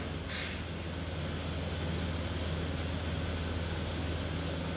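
Steady low electrical machine hum from running dairy equipment, with a brief scrape about half a second in.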